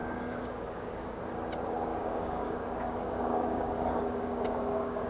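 Steady engine hum with several held tones, growing a little louder about halfway through, with a few faint high ticks.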